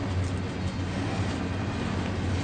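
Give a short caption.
Double-stack container well cars of a freight train rolling past: a steady low rumble of wheels on rail.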